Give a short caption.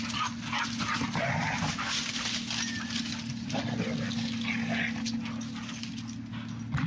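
Two dogs play-fighting, giving short yips and whines amid scuffling and knocks, with a steady low hum under it all.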